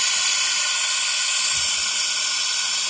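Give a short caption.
Compressed air rushing through an air-powered venturi vacuum coolant refill tool.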